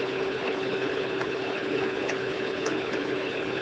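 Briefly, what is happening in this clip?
Steady mechanical hum with a constant droning tone, with a few faint ticks.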